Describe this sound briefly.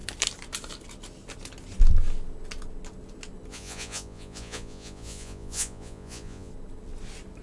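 Plastic card sleeve crinkling and scratching as a trading card is handled and slid into it.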